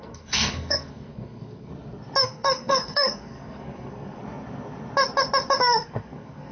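Rubber chicken squeak toy squeezed in quick runs of four to six short squeaks, four times over. About half a second in, two sharp clicks as the butane gas heater is lit.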